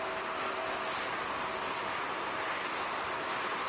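Jet engines of a Boeing 767-300 freighter climbing away after takeoff: a steady rushing noise, with two faint humming tones that fade out within the first second or two.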